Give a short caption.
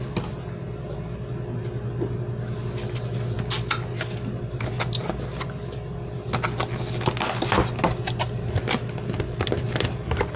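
Plastic food packaging being handled and opened.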